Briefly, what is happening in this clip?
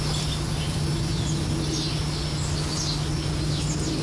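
Cedar waxwings calling: many short, very high-pitched notes, slightly falling, scattered throughout over a steady low hum.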